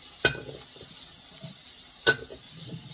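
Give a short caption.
Kitchen handling sounds as sliced carrots and potatoes are moved from a cutting board into a slow cooker's pot.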